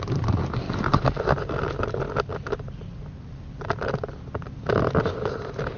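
Footsteps crackling and scuffing over debris-strewn ground, in two runs of quick small crackles: one of about two and a half seconds, then a shorter one of about a second near the end.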